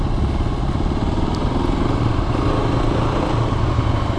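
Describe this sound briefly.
Kawasaki KLR250's single-cylinder four-stroke engine running steadily at low speed, heard from on board the bike.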